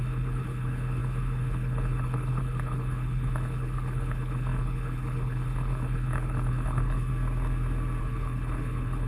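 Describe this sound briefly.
Tractor engine running at a steady, unchanging speed under load while pulling a plow through the soil, heard from inside the cab as a constant low drone.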